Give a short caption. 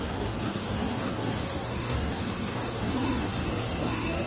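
Crickets trilling in a steady, unbroken high-pitched chorus.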